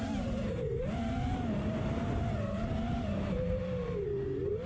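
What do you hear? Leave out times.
FPV drone's brushless motors.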